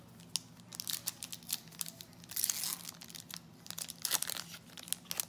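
Foil wrapper of a Topps Stadium Club trading card pack crinkling and tearing as it is pulled open by hand, a string of sharp crackles that grows busiest about two and a half and four seconds in.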